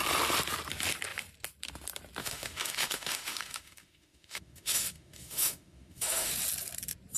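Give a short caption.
Dry hamster foods scooped with plastic scoops and poured into a glass cup, in irregular bursts of rattling and clinking with short pauses between.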